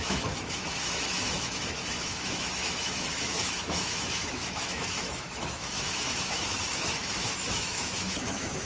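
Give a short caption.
Jaw crusher running and crushing rock: a continuous heavy rumble with dense crunching and cracking.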